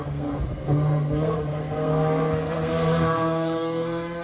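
A hillclimb race car's engine, a blue hatchback, running at high revs as it drives past close by. The note is loudest and steady from about half a second in.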